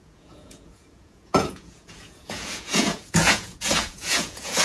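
Wooden spoon scraping and stirring sugar into roasted semolina in a frying pan, rubbing strokes about two a second from about halfway in. Before them comes a single sharp knock about one and a half seconds in.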